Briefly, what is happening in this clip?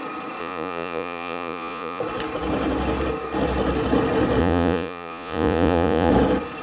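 Two clicks.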